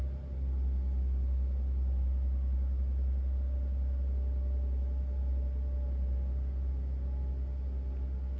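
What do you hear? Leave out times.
5-ton forklift's engine running steadily as the truck drives slowly under a heavy load of about 2 tonnes: a deep, steady rumble with a faint steady whine above it.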